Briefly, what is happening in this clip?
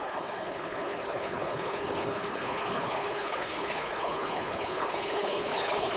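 Two BB 67400 diesel locomotives with Pielstick engines hauling Corail coaches, their engine drone growing steadily louder as the train approaches, with a thin high wheel squeal over it.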